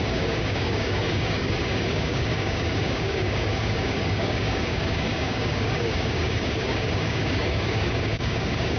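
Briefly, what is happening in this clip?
New Holland combine harvesting corn, heard from inside the cab: a steady drone of the engine and the header and threshing machinery, with a strong low hum underneath.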